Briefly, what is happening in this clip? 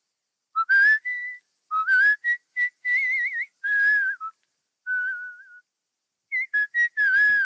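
A man whistling a wavering tune in short phrases, with brief pauses between them.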